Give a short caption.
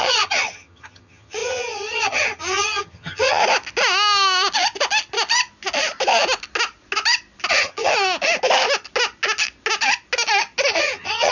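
Baby laughing in repeated bursts of giggles, with short breaks in between and pitch swooping up and down.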